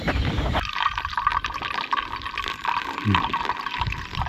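Hot water pouring in a thin stream from a camp cook pot onto coffee grounds in a pour-over dripper, trickling steadily. The pour starts abruptly about a second in.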